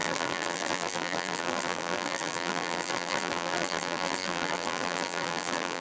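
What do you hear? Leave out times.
Pen writing: a run of short, quick scratchy strokes over a faint steady hiss.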